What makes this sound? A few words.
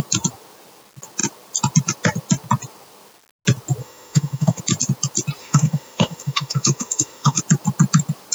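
computer keyboard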